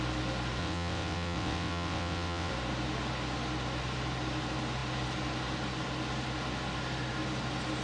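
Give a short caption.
Diesel express railcar running at speed, heard from inside the train: a steady engine drone over rolling and running noise.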